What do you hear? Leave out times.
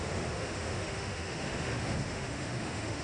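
Hurricane-force wind blowing through trees with driving rain, a steady heavy rush, with the wind also buffeting the microphone.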